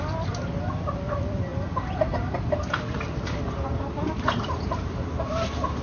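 Chickens clucking: a continuous run of low, wavering clucks, with a few sharp clicks.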